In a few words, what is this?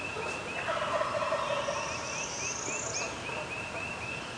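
turkey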